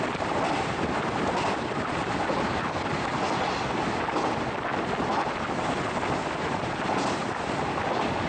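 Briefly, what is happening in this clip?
Steady running noise of a JR 415-series electric multiple unit heard from inside the passenger car, with occasional sharp clicks from the wheels and track.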